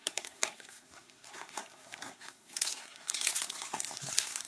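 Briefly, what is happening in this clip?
Hands opening a cardboard trading-card box and handling the foil card packs inside.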